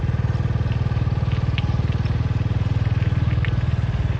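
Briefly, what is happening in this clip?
A vehicle engine, likely a motorbike, running steadily close by with a low, fast-pulsing hum.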